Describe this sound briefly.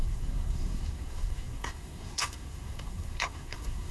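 Metal clicks and clacks of a drum-magazine gun being handled and readied: scattered single clicks.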